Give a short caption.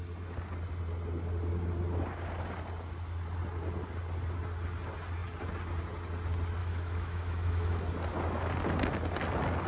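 Suzuki Hayabusa Gen 3 inline-four on its stock exhaust, running steadily at a cruise under heavy wind rumble on the microphone.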